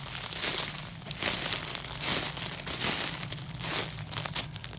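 Footsteps crunching through dry leaves and undergrowth off the trail, at a steady walking pace of a crunching step a little under every second.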